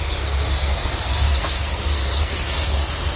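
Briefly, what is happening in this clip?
A large flock of starlings chattering in the trees.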